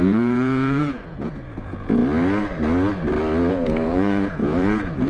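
KTM 300 XC TPI's 300 cc two-stroke engine revving up and falling back over and over, about once a second, as the throttle is worked. There is a brief softer stretch about a second in.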